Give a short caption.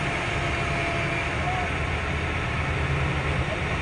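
Steady low rumble of heavy machinery engines idling, from the excavator and the utility boom truck working at the pole.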